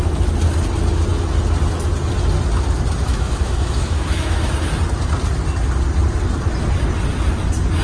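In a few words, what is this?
boat engine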